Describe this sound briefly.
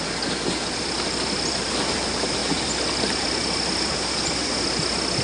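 Steady, high-pitched insect chorus: one even, unbroken trill at a single pitch.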